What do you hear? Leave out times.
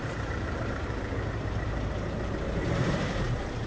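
Steady low rumble of vehicle noise.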